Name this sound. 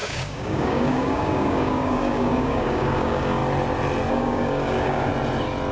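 car engine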